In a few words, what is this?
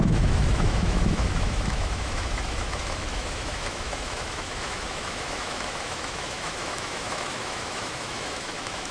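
thunderstorm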